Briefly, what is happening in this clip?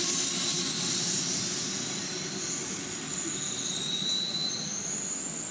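Sydney Trains Tangara double-deck electric train pulling away.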